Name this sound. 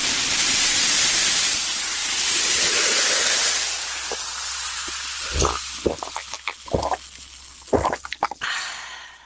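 cola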